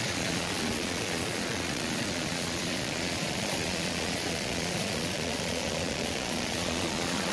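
Steady rushing of a small waterfall as water cascades over rocks.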